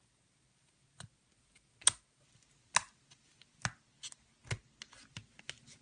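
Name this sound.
slime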